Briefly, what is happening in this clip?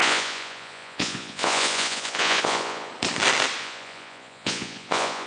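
Consumer fireworks firing a rapid series of aerial shots.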